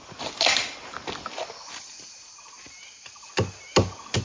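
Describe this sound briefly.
Feathers being plucked by hand from a dead bird: a string of short, sharp snaps.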